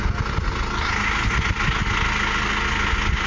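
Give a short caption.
John Deere utility tractor's diesel engine idling steadily.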